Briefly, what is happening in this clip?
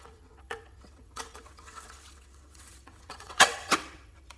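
A small metal tin box being handled, its hinged lid opened and shut with a run of sharp metallic clicks and clanks.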